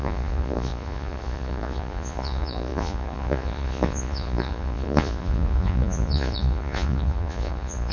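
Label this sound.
bird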